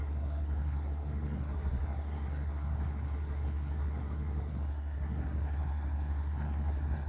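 A boat's engine running steadily underway, heard inside the wheelhouse as a loud, even, low hum.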